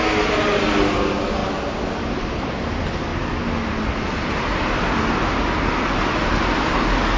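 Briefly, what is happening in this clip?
Road traffic.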